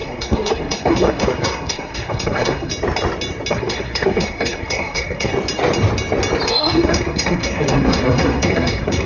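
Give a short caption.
Slow excursion train of open-air passenger cars rolling past over rough, jointed track, with a steady rumble and clatter from the wheels.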